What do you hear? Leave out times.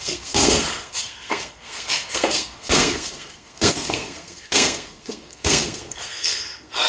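Gloved left and right hooks landing on a hanging heavy bag: a run of sharp thuds.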